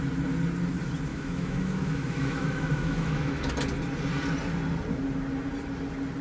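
Steady low machine hum, with a short cluster of clicks about three and a half seconds in.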